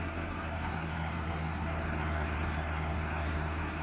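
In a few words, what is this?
truck engine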